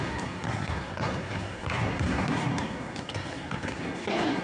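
Football being kicked and bouncing on a sports hall floor: about half a dozen sharp thuds, each ringing out in the hall's echo, with players' running feet.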